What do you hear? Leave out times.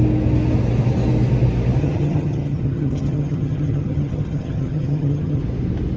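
Shopping cart wheels rolling over a hard store floor: a steady low rumble over a constant hum.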